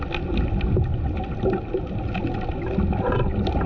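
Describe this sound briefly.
Underwater noise picked up by a dive camera: a steady, muffled wash of water sound.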